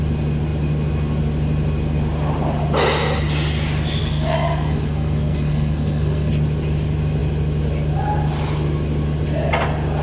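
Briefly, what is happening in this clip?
A steady, low machine hum.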